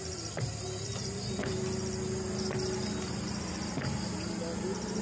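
Footsteps on wooden stairs as someone climbs them, about five knocks roughly a second apart, over a steady high-pitched insect chorus.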